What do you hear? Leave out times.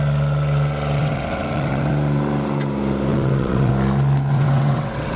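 Sonalika DI 22 compact tractor's diesel engine running steadily while pulling a 7×7 disc harrow through the soil.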